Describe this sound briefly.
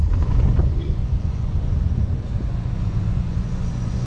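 Motor scooter riding along a road: steady low wind and road rumble on the microphone.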